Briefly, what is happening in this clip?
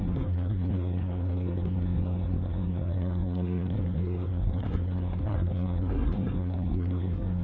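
Racing drone in flight, heard as the audio of its FPV video recording.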